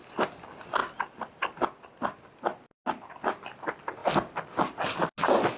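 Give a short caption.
Close-miked eating of luosifen rice noodles.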